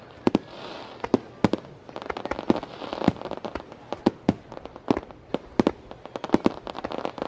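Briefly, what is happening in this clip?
Starmine fireworks barrage.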